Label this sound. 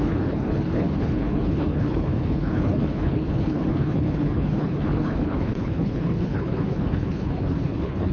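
airliner cabin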